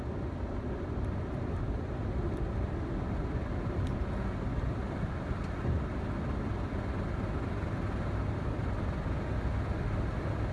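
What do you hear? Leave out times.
Ford Mustang driving at a steady cruise: steady, low engine and road noise that stays even throughout.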